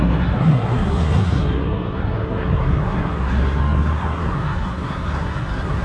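Motor vehicle engine running steadily, with a low hum and road traffic noise.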